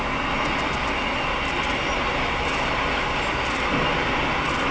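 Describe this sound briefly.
Freight train rolling through a level crossing, a steady rumble of wheels on rail heard from inside a waiting car.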